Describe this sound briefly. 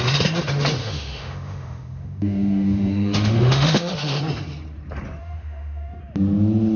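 Can-Am Maverick X3 side-by-side's turbocharged three-cylinder engine revving in several bursts of throttle, its pitch rising and falling, as it drives up to a wheelie ramp.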